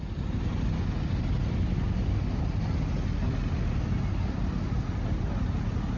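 City street traffic: cars and a van driving through an intersection, a steady low rumble that fades in over the first second.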